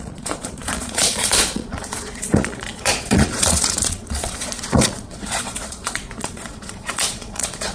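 Plastic shrink-wrap crinkling and tearing as it is cut with scissors and pulled off a cardboard trading-card box, with several sharp clicks and knocks as the box is handled.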